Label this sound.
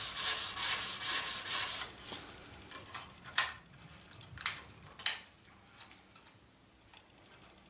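sanding block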